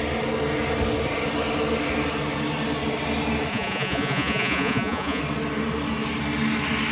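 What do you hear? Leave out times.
Twin Garrett TPE331 turboprop engines of a Dornier 228 running at low taxi power, with the propellers turning: a steady engine sound made of several held tones over a broad rush.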